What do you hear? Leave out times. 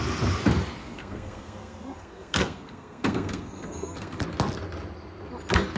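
Mercedes-Benz Econic bin lorry running during a recycling bin collection.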